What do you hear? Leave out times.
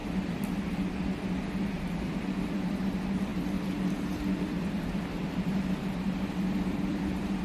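Steady machine hum: two low steady tones over an even noise, with no rise or fall.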